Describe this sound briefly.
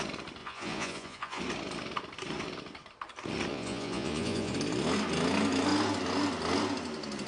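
Small engine of a Stihl leaf blower set up as a leaf vacuum being started.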